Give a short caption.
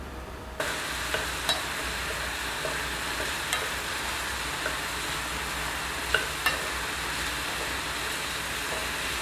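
Diced peaches simmering in sugar and water in a saucepan, sizzling steadily as the liquid cooks off, with light taps of a spatula against the pan as they are stirred.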